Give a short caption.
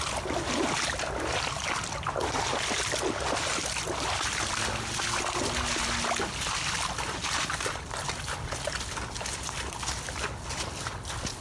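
Footsteps splashing and squelching through shallow floodwater and mud, in an uneven series of wet sloshes.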